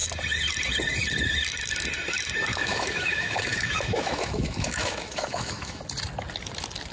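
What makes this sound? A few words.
fishing reel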